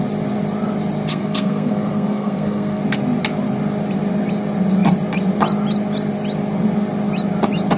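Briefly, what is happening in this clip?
Day-old chick peeping.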